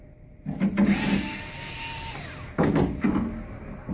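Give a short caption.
Hitachi cordless screwdriver driving Phillips screws into the sheet-metal cover of a chocolate tempering machine. It runs in about four short bursts, its motor whine rising and falling, with clicks of handling in between.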